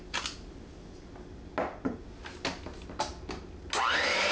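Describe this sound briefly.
Light clicks and knocks of kitchen utensils.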